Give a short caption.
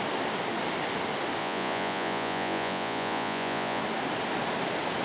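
Swollen, rising river rushing past in full flow: a steady, unbroken noise of turbulent water.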